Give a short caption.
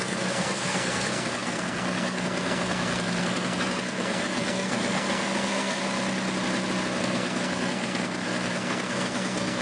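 Toro CCR 2450 snowblower's two-stroke engine running steadily just after a cold start, its carburetor freshly drained of old gasoline and oil.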